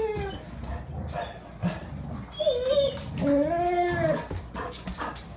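Golden retriever whining in three short rising-and-falling whines, eager to get a cat to play.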